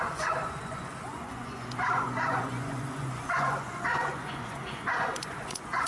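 A dog barking: nine short barks in twos and threes, each group a second or more apart.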